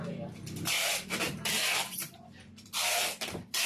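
Packing tape being pulled off its roll and pressed onto a cardboard box, in four rasping strips: a long one about a second in, a shorter one just before two seconds, another about three seconds in and a brief one near the end.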